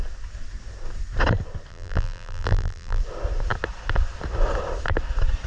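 Footsteps and gear handling: irregular light knocks and clicks over a low rumble, with one louder knock about one and a half seconds in.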